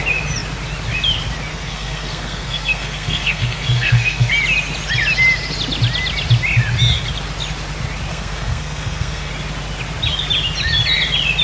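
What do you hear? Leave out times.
Small birds singing in woodland.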